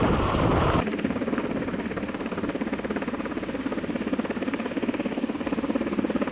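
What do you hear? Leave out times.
UH-60 Black Hawk helicopter hovering with a sling load: steady rotor and turbine noise.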